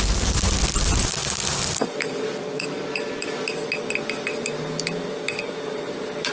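Fried rice sizzling in a pan as a wooden spatula stirs it, cutting off about one and a half seconds in. After that, quiet light clinks and scrapes of the wooden spatula against the ceramic pan and bowl as the rice is scooped out.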